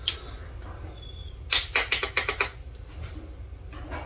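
A makeup brush tapped against a powder compact to knock off excess powder: one sharp click, then a quick run of about eight sharp clicks partway through.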